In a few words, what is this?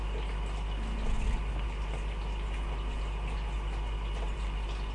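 aquarium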